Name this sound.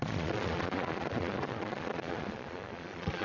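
fireworks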